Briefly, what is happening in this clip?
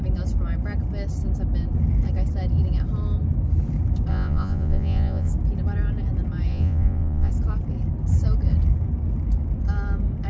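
A woman talking throughout over the steady low rumble of a car's road and engine noise heard inside the cabin while driving.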